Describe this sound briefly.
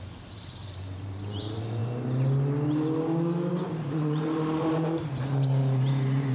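Small songbirds chirping over and over in short rising calls, with an occasional quick trill.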